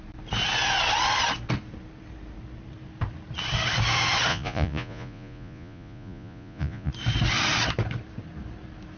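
Electric screwdriver driving screws into the plastic housing of a vacuum cleaner's floor head: three separate runs of about a second each, with a sharp click right after the first.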